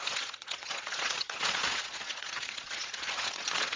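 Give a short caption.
Clear plastic bag crinkling as hands open it and draw out a bundle of embroidery floss.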